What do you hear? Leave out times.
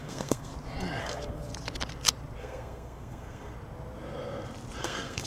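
Footsteps crunching through dry leaf litter, with twigs and branches cracking and brushing as someone pushes through woodland undergrowth. Short bird calls come and go in the background.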